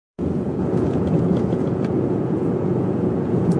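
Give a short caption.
Car cabin noise while driving: steady engine and road-tyre rumble with a steady hum and a few faint ticks.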